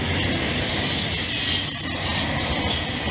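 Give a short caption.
Empty grain wagons of a freight train rolling past.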